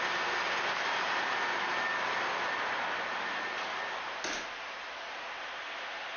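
Steady engine-room machinery noise on a container ship, then a door shuts with a single knock about four and a half seconds in. After that the machinery is heard more quietly through the closed door.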